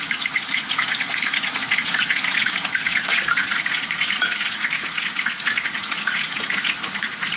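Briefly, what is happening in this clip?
Whole dorado fish deep-frying in a pan of hot oil: steady sizzling with dense, fine crackling and popping.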